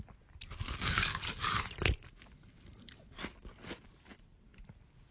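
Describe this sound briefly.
A person biting into and chewing watermelon.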